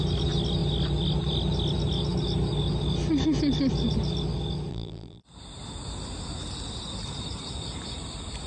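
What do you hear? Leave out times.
Steady, shrill chorus of summer insects.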